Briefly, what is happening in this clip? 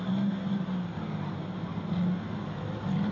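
Light limited super stock pulling tractor's engine running flat out under the load of the weight sled.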